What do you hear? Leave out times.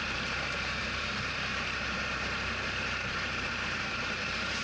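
Yamaha ATV engine running steadily while riding over a dirt and gravel trail.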